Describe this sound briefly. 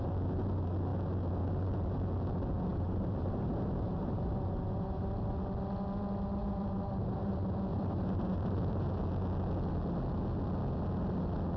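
Blade 350 QX2 AP quadcopter's electric motors and propellers running in flight, loud and close on the onboard camera: a steady buzzing hum over a rush of air.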